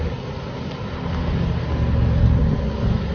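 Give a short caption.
Audi RS 6 Avant's twin-turbo V8 exhaust as the car drives around, a low engine note that swells and eases several times.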